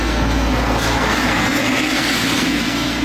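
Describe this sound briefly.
A vehicle passing close by on a wet street.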